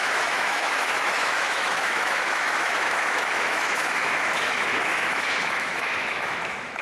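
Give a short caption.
Audience applauding.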